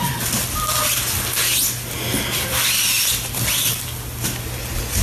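Disposable plastic gloves rustling as paint-covered gloved hands are rubbed and wiped on a rag, with a few short swishes about two, three and four seconds in, over a low steady hum.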